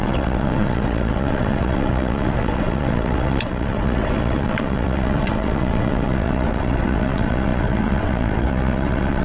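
Steady hum of a car's engine and road noise heard from inside the cabin, with a few light clicks near the middle.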